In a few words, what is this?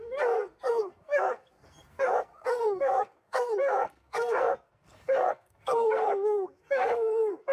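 dog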